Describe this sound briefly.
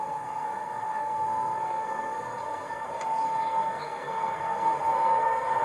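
Boeing 777F freighter's GE90 turbofan engines running at high power: a steady high whine over a rumble that rises slowly in pitch and grows louder as the jet rolls closer.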